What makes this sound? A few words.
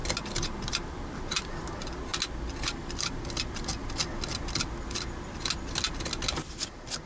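hand tool on wood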